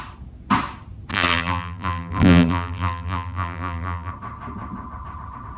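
A ball bouncing on a hard floor: a few separate bounces, the loudest about two seconds in, then a quickening run of smaller bounces that fade as the ball settles.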